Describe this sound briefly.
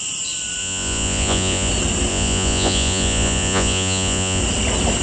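Steady chorus of tropical insects, several high-pitched trills held at once, with a few faint short bird whistles.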